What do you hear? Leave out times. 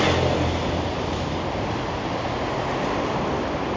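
City street traffic: a steady rush of cars.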